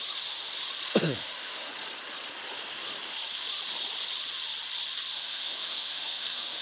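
Spinning fishing reel being cranked steadily to retrieve a long-cast line: a continuous, fast whirring of the reel's gears. About half a second in, a short sound slides quickly down in pitch.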